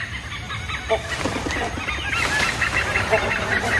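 A group of hornbills calling: many short, overlapping calls that grow denser and louder about a second in.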